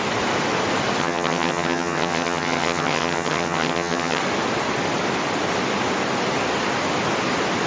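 White-water river rapids rushing steadily over boulders through a narrow rock gorge. The sound cuts out for an instant near the end.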